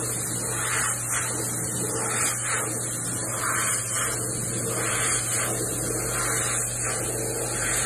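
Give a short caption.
Dyson Airblade V hand dryer running at full blast: a steady high airy hiss over a low motor hum, wavering in loudness as a hand moves in and out of the airflow.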